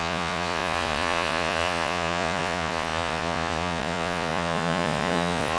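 A city bus's engine running as the bus approaches slowly along a narrow street with traffic noise, growing a little louder as it nears. A short high beep sounds near the end.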